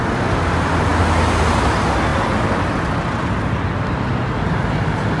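Steady city road traffic, cars and a motorbike passing on a wide street, with an engine drone swelling about half a second in.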